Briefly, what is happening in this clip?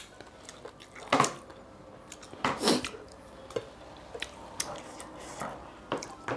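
Cooked blue swimmer crab shells snapped and cracked apart by hand, a run of sharp cracks and clicks.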